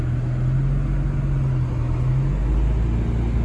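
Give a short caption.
Car driving on a wet road, heard from inside the cabin: a low engine hum that rises and falls in pitch a few times under tyre hiss.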